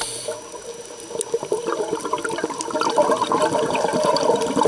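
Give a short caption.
Scuba diver breathing through a regulator underwater.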